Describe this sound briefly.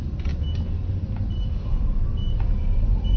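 Steady low rumble of slow-moving road traffic, cars and motorcycles.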